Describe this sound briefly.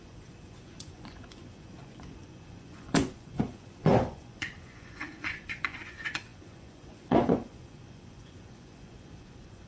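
Small machined aluminium and steel model-engine parts being handled and set down on a steel bench: scattered sharp clicks and knocks.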